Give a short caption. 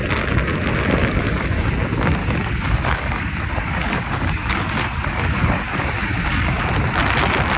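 Wind buffeting the microphone: a steady, loud rushing rumble.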